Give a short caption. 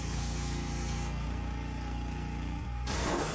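Pressure washer running, its motor humming steadily under the hiss of the high-pressure spray hitting a stripped lawn-tractor frame.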